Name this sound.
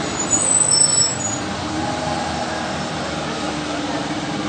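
minibus engine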